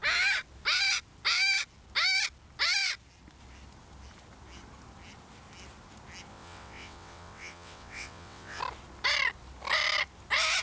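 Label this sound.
parrot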